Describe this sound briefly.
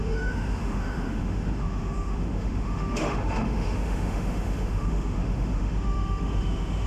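Heavy diesel construction machinery running steadily, with warning beepers beeping in an even rhythm.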